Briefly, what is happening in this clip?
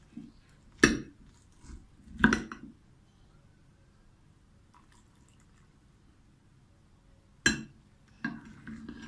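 Metal spoon stirring thick gram-flour batter with potato cubes in a glass bowl.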